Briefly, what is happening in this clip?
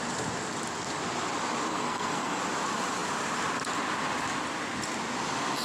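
Road traffic on a city street.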